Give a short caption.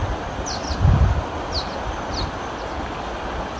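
A shallow, fast mountain river rushing over its stony bed in a steady wash.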